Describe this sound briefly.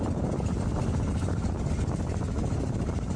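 Engine of a motorized outrigger boat (bangka) running steadily at cruising speed, a loud, even low drone.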